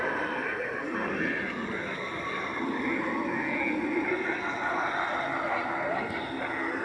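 Indistinct voices with no clear words, steady throughout.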